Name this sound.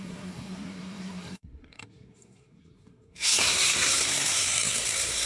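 impact driver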